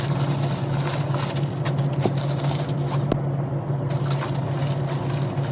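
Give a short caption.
Packing and handling noises: soft rustling and crinkling of plastic-wrapped items and fabric drawstring bags over a steady low hum, with a couple of sharp clicks.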